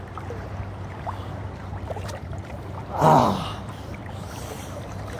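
Calm sea water lapping and gurgling around a camera held at the water's surface, over a steady low hum, with one loud brief burst of noise about three seconds in.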